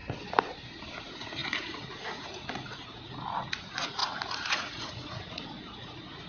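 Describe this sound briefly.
Cardboard shipping box being opened by hand: scraping and crackling of the flaps and tape, with scattered sharp clicks.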